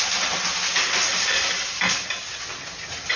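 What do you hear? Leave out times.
Hot frying pan sizzling.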